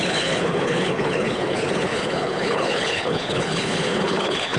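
Several R/C monster trucks' electric motors and geartrains whining as they race on dirt, the high whine wavering up and down in pitch as the drivers work the throttles.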